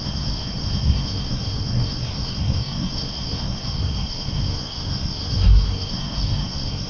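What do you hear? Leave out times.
Crickets chirping in a steady, even pulse.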